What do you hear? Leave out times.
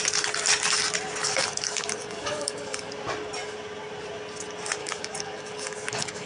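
Plastic KitKat chocolate bar wrappers crinkling and rustling as they are handled and pulled at in the fingers.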